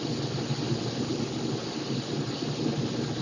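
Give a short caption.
Electric heat gun running steadily, its fan blowing hot air onto stretched and kinked PEX-A pipe to shrink it back to its original size and shape.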